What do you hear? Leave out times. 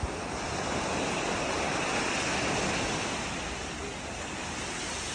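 Small ocean waves breaking and washing up the sand at the water's edge.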